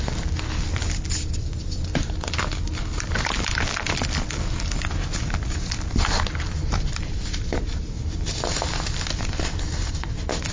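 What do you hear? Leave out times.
Gym chalk chunks breaking and being crushed between fingers in a plastic bowl, with crumbling powder. Soft dry crunching and rustling, broken by many small sharp snaps.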